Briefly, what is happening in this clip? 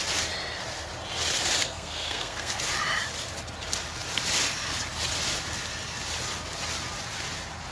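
Leafy sweet potato vines rustling and crackling irregularly as they are pulled and pushed aside by hand, with a steady low hum underneath.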